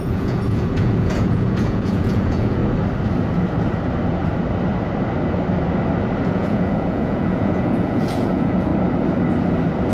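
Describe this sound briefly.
Valmet-Strömberg MLNRV2 articulated tram running, heard from inside the passenger cabin: a steady low rumble of motors and wheels on rail.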